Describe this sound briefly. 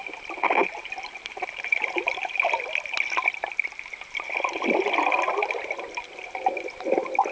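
Muffled underwater sound around a submerged camera: water gurgling and sloshing.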